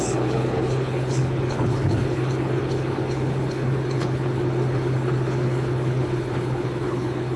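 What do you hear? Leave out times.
Steady engine and road noise of a car driving in traffic, heard from inside the cabin.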